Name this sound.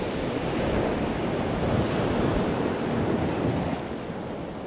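water waves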